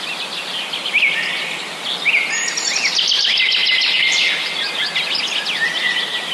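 Birdsong ambience: many small birds chirping and twittering, with short rising and falling whistles and a few longer held whistled notes, over a steady hiss.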